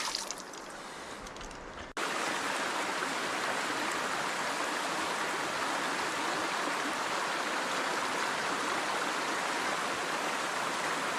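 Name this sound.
river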